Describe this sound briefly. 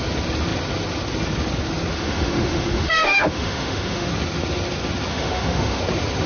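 Ride-on miniature railway locomotive, a model of a class 31, running steadily along the track, heard from the driver's seat.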